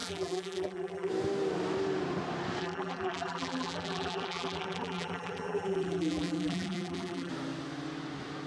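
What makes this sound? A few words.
motorcycle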